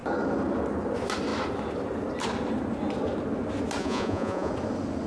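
Tennis rally: four sharp pops of the ball coming off the rackets, spaced roughly a second to a second and a half apart, over steady background noise.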